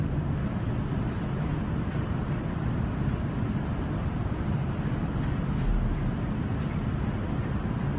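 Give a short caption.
Steady low rumble with a hiss over it, with a few faint clicks.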